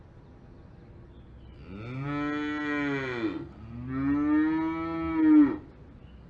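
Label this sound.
cow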